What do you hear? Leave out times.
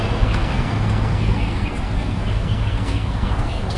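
Outdoor background: a steady low hum under a noisy haze, with faint scattered bird chirps.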